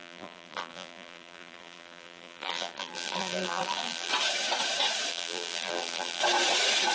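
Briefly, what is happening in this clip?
A few light clicks and knocks of kitchen utensils.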